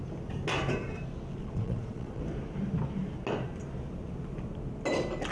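Dishes and cutlery clinking: a sharp, ringing clink about half a second in, a second one past the middle, and a short run of clatter near the end.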